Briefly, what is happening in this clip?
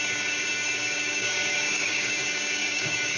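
Stand mixer motor whisking batter.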